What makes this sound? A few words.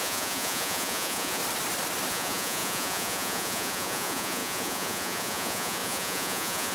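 stream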